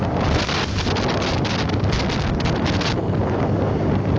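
Wind rushing over the microphone of a motorcycle moving at highway speed. The hiss grows harsher from about half a second in and eases a little before the end.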